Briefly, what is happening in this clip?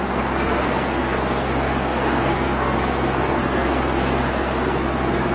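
A boat under way: a steady low engine hum beneath an unbroken rush of water along the hull and air past the microphone.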